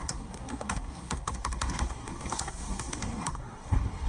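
Computer keyboard being typed on: a quick, uneven run of about a dozen keystrokes over a steady low hum.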